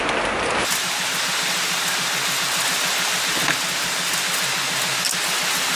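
Steady hiss of heavy typhoon rain. A sharp click comes a little under three and a half seconds in and a fainter one shortly after.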